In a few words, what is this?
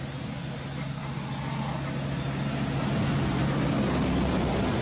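vehicle engine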